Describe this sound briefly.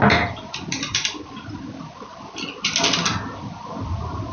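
K'nex plastic rods and connectors being handled and snapped together.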